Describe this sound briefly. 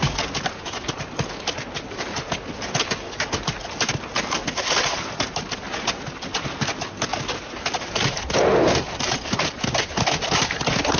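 Horses' hooves clip-clopping at a walk, steady and irregular, from soldiers' mounts.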